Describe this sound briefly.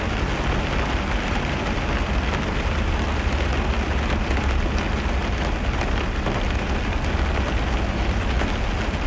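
Steady rain and wet-road noise from a car driving in the rain, over a deep low rumble.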